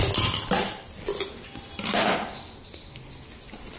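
Plastic stacking-toy rings clacking against each other and the toy's post as a toddler handles them: about five light, sharp knocks over the first two seconds.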